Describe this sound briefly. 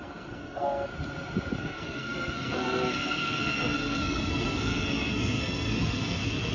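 Thameslink Class 700 electric multiple unit running in alongside the platform.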